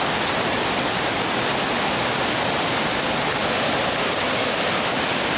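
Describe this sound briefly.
Steady, loud rush of a waterfall pouring into its plunge pool, even and unbroken.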